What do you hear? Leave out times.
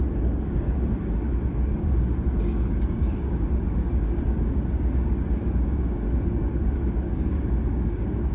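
Steady low rumble in the cabin of a Boeing 737-800 taxiing with its CFM56-7B engines at idle, even and unchanging throughout.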